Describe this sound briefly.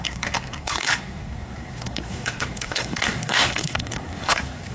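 Short crackling, crinkling clicks from a small dog chewing and mouthing a white scrap held in its mouth.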